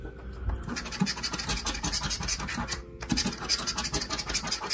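A coin scraping the scratch-off coating from a paper lottery ticket in fast, rasping strokes, starting about a second in, with a brief pause midway.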